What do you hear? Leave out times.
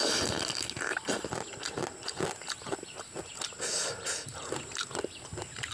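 Close-miked eating sounds: a person chewing and smacking mouthfuls of rice with boiled crab eaten by hand, full of short wet clicks and smacks.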